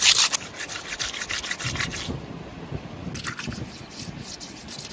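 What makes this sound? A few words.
knife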